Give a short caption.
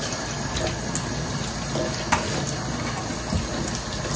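Tap water running steadily into a stainless steel kitchen sink, with a few small splashes as a wet puppy is rinsed under it.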